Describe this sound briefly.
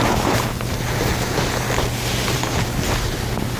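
Bed linens rustling and sliding as a lift sheet is pulled to roll a patient onto her back, with soft handling noises.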